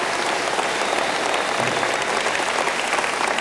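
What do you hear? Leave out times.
Audience applauding, many hands clapping at once in a steady burst.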